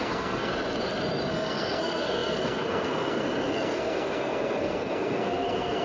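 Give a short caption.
New York City subway train running through the station, loud and steady.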